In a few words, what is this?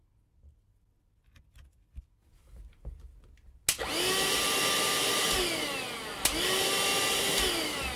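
vacuum cleaner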